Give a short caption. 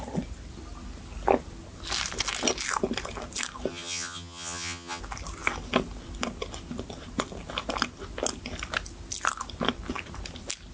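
Close-up chewing and crunching of a chocolate cream-filled choux pastry with a crumbly topping.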